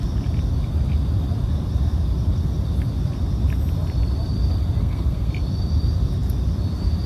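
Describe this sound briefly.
Night insects, crickets, calling.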